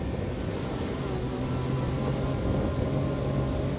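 Yamaha YXZ1000R side-by-side's three-cylinder engine running and picking up speed along a dirt trail, over a steady rush of tyre and wind noise.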